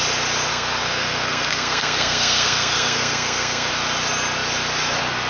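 Cordless power tool cutting a hole through steel roof panelling for a plumbing vent pipe: a steady high-pitched hiss that stops about five seconds in. A steady low hum runs underneath.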